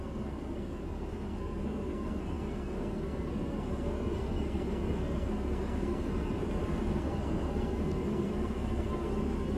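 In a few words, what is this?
car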